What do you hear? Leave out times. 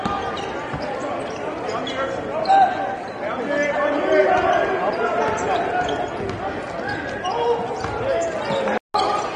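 Basketball game sound in an arena: a ball bouncing on the hardwood court.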